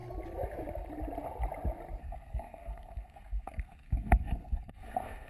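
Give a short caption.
Muffled underwater sound of lake water moving around a GoPro in its waterproof housing: a low rumbling wash with a few sharp clicks.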